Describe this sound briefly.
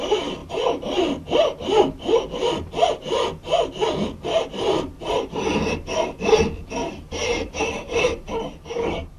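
Hand file stroked back and forth across a wooden strip, shaping a new wooden hammer handle.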